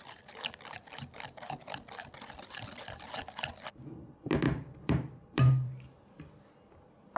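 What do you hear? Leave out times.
Wire balloon whisk beating egg yolks and sugar in a glass bowl.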